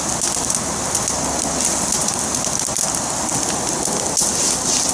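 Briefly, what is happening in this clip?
Campfire of dry branches crackling.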